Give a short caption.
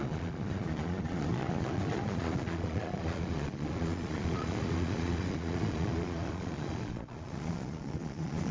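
Container wagons of an intermodal freight train rolling past close by: a steady loud rumble and clatter of wheels on the rails.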